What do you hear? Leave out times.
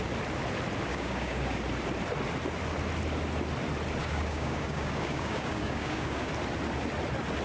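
Fast, shallow river rushing steadily over rocks, with a small cascade pouring in, and water splashing around legs wading through the current. A low rumble runs underneath.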